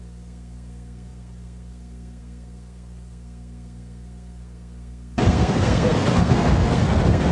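A low, steady hum for about five seconds, then a loud rush of wind noise on the microphone with water cuts in suddenly.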